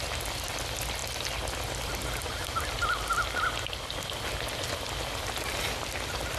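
Potato pakoras deep-frying in hot oil in a steel karahi: a steady sizzle with constant fine crackling, on a fairly high flame for their second fry.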